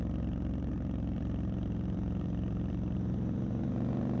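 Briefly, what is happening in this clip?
Triumph Scrambler 1200 XC's parallel-twin engine under way, recorded from the rider's seat.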